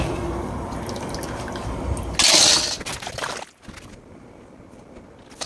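A short, loud splash of water about two seconds in, over a low steady background hum that cuts off abruptly about a second later; a few faint clicks near the end.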